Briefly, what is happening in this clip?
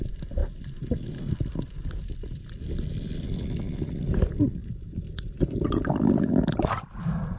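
Muffled underwater sound heard through a head-mounted GoPro on a freedive: a continuous low water rumble with many scattered short clicks.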